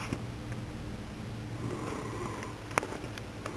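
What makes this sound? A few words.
pushbutton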